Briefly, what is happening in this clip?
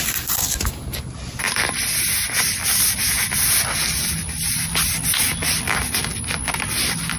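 A few crackles of blue painter's tape being peeled off a wooden handle.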